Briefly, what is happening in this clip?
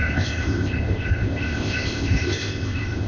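Freight train cars rolling past at close range: a steady low rumble of steel wheels on rail with scattered clicks and clanks. A steady high-pitched tone runs through it.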